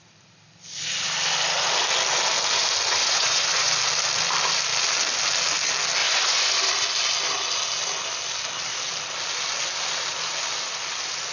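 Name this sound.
frying food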